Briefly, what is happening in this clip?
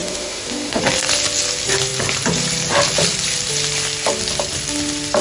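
Ground meat and diced onions sizzling in a nonstick frying pan, with a steady hiss. A spatula scrapes and taps against the pan as the mixture is stirred.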